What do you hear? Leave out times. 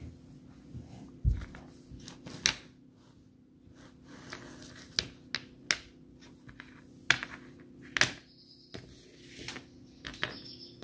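Scattered light taps and clicks of paper-wrapped Maoam Bloxx chews being set down and slid about on a wooden tabletop by hand, coming irregularly with short pauses between them.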